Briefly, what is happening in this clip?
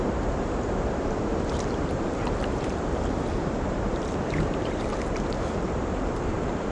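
Wind buffeting the microphone over choppy river water splashing against a kayak's hull.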